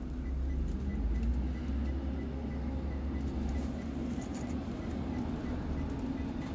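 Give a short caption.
Cabin sound of a 40-foot Blue Bird RE school bus under way: steady low rumble of its rear-mounted CNG engine with road noise.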